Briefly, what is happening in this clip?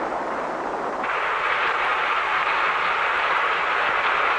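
Steady rushing noise of water streaming past a submerged submarine's hull.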